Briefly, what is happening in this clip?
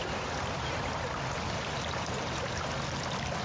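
Steady rush of a creek's flowing water, with light splashing as a wader works a long-handled dip net through it and lifts it out.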